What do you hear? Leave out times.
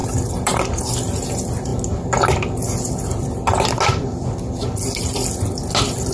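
Juice squirted from a plastic squeeze bottle into a plastic bowl of seafood.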